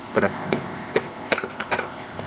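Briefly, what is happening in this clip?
Scattered sharp metal clinks and knocks from tractor axle parts and tools being handled, in two bunches.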